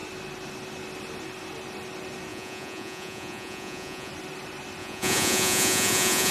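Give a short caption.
Trasing S4000 modular conveyors running a beer-bottle line: a steady machine hum with a low tone and a fainter higher whine.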